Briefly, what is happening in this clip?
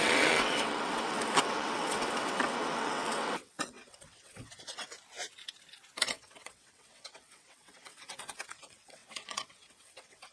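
A mill-drill's motor runs steadily while drilling steel.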